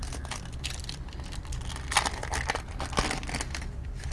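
Trading card pack wrapper crinkling and tearing as it is opened by hand: a run of sharp crackles, loudest about two seconds in and again near three seconds.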